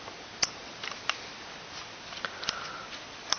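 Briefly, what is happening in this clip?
Scattered clicks and taps from an electric airsoft MP5 being handled while the pin holding its handguard is pushed out.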